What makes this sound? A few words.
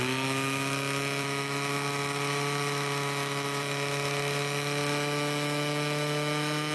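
fire pump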